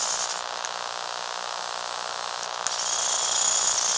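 Small electric motors and plastic gears of a remote-controlled Lego Technic truck running with a high buzzing whine. The whine drops back after about half a second and comes back louder about three seconds in.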